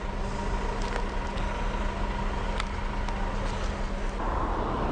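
Generator running with a steady hum over a low rumble. About four and a half seconds in, the hum fades under a louder rushing noise that swells up.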